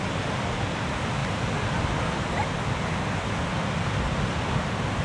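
Steady rush of white-water rapids pouring over the brink of Horseshoe Falls, an even, unbroken roar of falling water.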